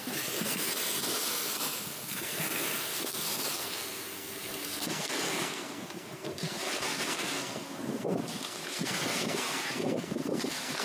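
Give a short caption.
Wind buffeting the microphone in irregular gusts over the lapping and splashing of shallow sea water.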